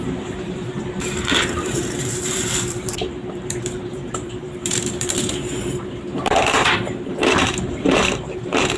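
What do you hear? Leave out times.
Raw basmati rice being chewed close up.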